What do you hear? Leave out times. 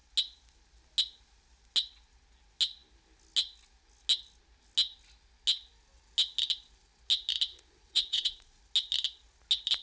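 A lone southern cricket frog (Acris gryllus) calling.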